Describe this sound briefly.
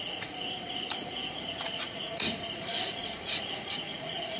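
Night insects chirping in a steady, pulsing chorus.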